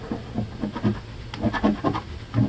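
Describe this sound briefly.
A coin scraping the coating off a scratch-off lottery ticket in faint, short, irregular strokes.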